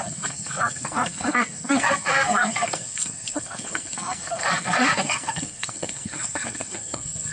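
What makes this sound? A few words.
waterfowl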